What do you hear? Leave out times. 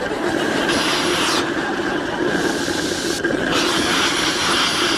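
Coffee vending machine brewing with a loud, steady hissing whine. The hiss cuts in and out several times.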